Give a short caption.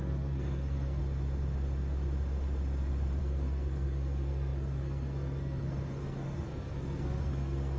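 Steady low drone of an aircraft's engines heard from inside the cockpit, dipping slightly in level a few times.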